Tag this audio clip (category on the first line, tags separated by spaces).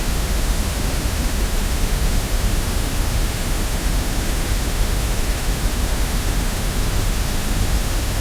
Soundscapes > Nature
sound-installation soundscape